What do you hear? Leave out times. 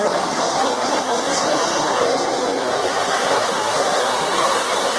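Airbus A320's CFM56 jet engines on landing approach and touchdown: a steady, loud rumble with a faint whine, heard through heavy rain.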